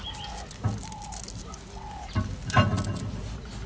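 A bird calls over and over, a short arched note repeated a little more than once a second, stopping a couple of seconds in. A few knocks from handling parts come in between, the loudest a clatter near three seconds.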